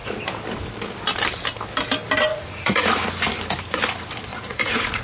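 Metal spatula scraping and clinking against a metal plate and a wok as corn kernels are pushed into the pan: a run of sharp, irregular clinks.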